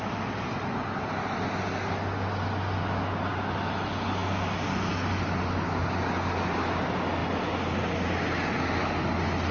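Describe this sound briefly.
Steady outdoor background noise of road traffic.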